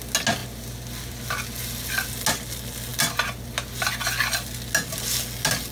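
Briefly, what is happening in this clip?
Metal spoon and spatula clanking and scraping against a stainless steel skillet as glass noodles are tossed and stir-fried, over a steady sizzle.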